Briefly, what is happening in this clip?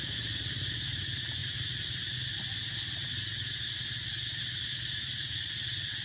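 Steady, loud, high-pitched insect chorus that drones on unchanging, with a low rumble beneath it.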